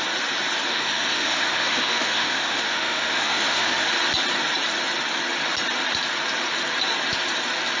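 Ginger slices frying in sesame oil in a frying pan, a steady sizzle with a few sharp clicks.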